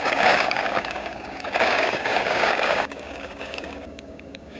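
A rough rustling, scraping noise, like something being handled or rummaged through, that stops about three seconds in, followed by a few light clicks.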